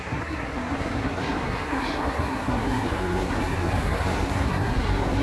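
Street traffic: a motor vehicle's low rumble getting louder over a few seconds, then cutting off suddenly.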